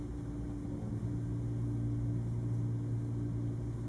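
Steady low hum of room background noise, with no other events.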